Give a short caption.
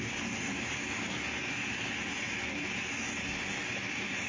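Water from a bath tap pouring into a filling bathtub, a steady rushing hiss that doesn't change.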